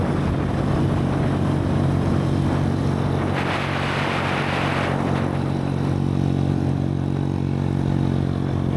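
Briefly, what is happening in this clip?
A motorcycle engine running steadily at cruising speed, heard from the bike itself with road and wind noise.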